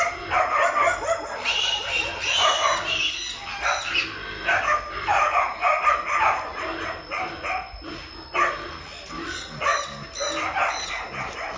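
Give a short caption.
Wild boar piglets squealing and grunting as they are handled and crammed into a wire-mesh cage.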